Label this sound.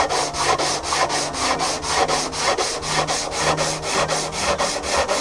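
sandpaper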